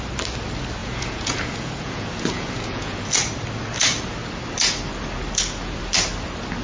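A series of six small, sharp clicks, a little under a second apart, starting about two seconds in and stopping near the end.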